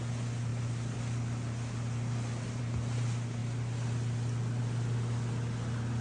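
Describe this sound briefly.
Motorboat engine running at a steady pitch, with the rush of water and wind around the hull.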